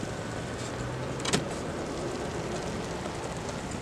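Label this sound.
wood fire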